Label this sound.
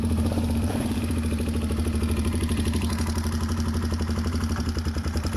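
ATV engine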